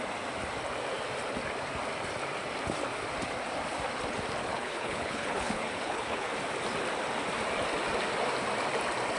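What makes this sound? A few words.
stream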